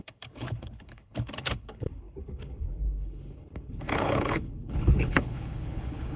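Sharp clicks of switches and handling on a Mercedes-Benz W140 S-Class, then about four seconds in an electric window motor starts and runs steadily, moving the glass.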